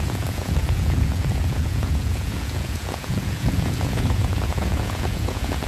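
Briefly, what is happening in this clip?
Heavy rain falling steadily, a dense hiss of drops pattering on surfaces.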